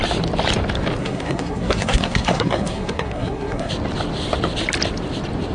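Steady wash of sea water around a wading angler, with scattered small clicks and splashes, thickest in the middle.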